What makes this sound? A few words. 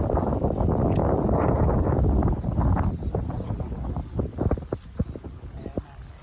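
wind noise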